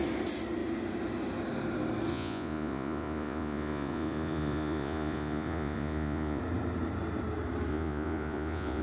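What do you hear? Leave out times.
Road traffic on a dual carriageway.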